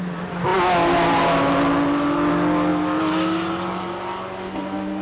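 Racing car engines at full throttle passing at a circuit. A loud engine note comes in about a second in, dips in pitch, then climbs steadily as the car accelerates before fading. A second car's engine comes in near the end.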